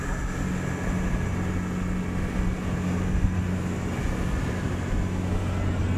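Fishing boat's engine running steadily with a low, even hum, under a broad rush of wind and water.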